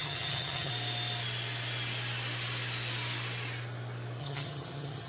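A small handheld power tool running with a high whine for about four seconds, its pitch sagging slightly in the second half before it stops; a single light click follows.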